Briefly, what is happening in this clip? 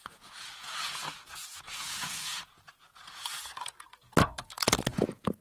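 Handling noise from a camera: rubbing and scraping.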